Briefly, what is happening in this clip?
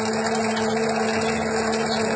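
Electric dough mixer running with a steady hum, its hook kneading a sweet leavened dough as flakes of butter are being worked in.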